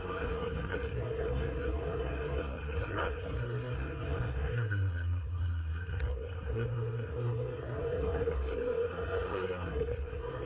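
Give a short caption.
Renault Clio Sport 182's 2.0-litre four-cylinder engine, heard from inside the cabin under race driving, revving up and falling back again and again. A constant whine runs underneath.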